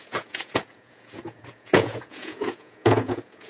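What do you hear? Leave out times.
Plastic packaging being handled: cellophane wrap and plastic bags crinkling and rustling in irregular bursts, with a few sharper knocks as items and catalogues are moved and set down.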